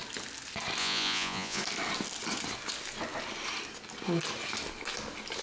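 Close-miked chewing of sandwiches: many small wet clicks and crunches of bread in the mouth, a soft rustle about half a second in, and a brief hummed "mm" about four seconds in.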